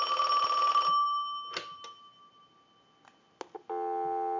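Western Electric 2565 telephone's bell ringing on a ring cycle, stopping about a second in and dying away. Then a few sharp clicks as the handset is lifted off the hook, and a steady dial tone starts near the end.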